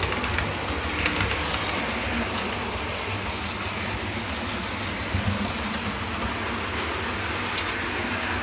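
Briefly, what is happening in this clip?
Model railway train running on the layout: a steady rumble of wheels on the track with many light clicks.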